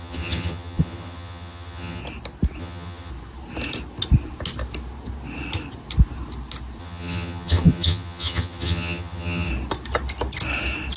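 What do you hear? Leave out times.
Irregular small metallic clicks and scrapes of a dimple pick working the pins inside the keyway of a brass Burg-Wächter Boccia 450 dimple padlock under tension, a pick-and-tension attempt that is near to opening the lock.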